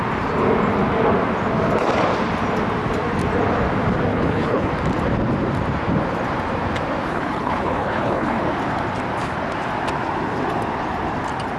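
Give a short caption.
Steady road traffic noise, with a few faint sharp ticks now and then.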